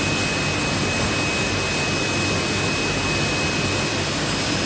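Steady machinery noise from a large sheetfed offset printing press: an even hiss over a low hum, with a thin steady high whine above it.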